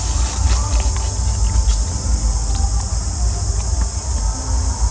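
Steady, high-pitched drone of an insect chorus, over a low rumble, with a few faint scattered ticks.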